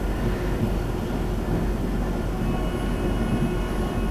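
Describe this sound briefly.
Pesa 218Mc diesel train running at speed, heard from aboard: a steady rumble of engine and running gear.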